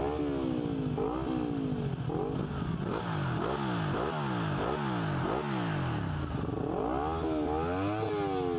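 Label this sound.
motorcycle engine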